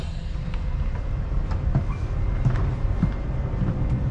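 Steady low rumble inside a train carriage, with a few light knocks and clicks scattered through it.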